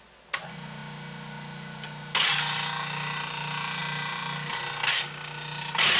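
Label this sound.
food processor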